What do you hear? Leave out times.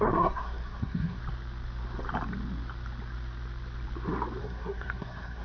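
Muffled underwater sound of a swimmer moving through the water overhead.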